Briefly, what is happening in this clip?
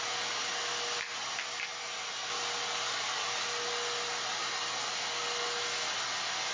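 Festool Rotex random orbital sander running on a mahogany door, a steady whir and hiss.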